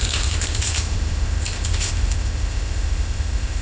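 Computer keyboard typing a short command: a quick run of keystrokes in the first second, then a few single key presses a little later, over a steady low hum.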